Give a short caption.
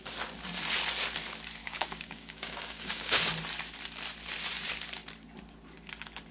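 Crinkling of thin plastic as a strip of small sealed bags of round resin diamond-painting drills is handled and unfolded.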